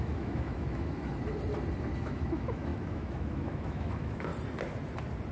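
Steady low rumble of a metro station heard from a moving escalator, with a few light clicks about four and a half seconds in.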